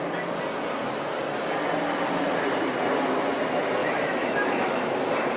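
Steady boat engine noise with indistinct voices over it.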